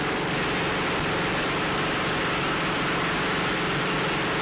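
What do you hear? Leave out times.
Steady drone of the Aircam's engines and propellers in cruise flight, mixed with a constant rush of wind.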